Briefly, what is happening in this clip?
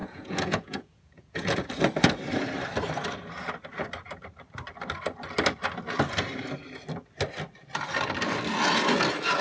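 Small die-cast toy cars and trucks rolling and scraping over a plastic Hot Wheels Sto & Go playset, in irregular stretches broken by sharp clicks and knocks as they are set down and pushed around.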